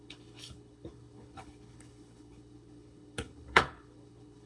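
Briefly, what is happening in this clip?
Scattered sharp knocks and clicks of dough rounds being set down on a parchment-lined metal baking tray, with the tray knocking against the stone countertop now and then.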